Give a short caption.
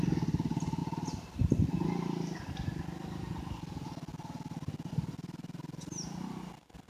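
Motorcycle engine running steadily while the bike is ridden across grass.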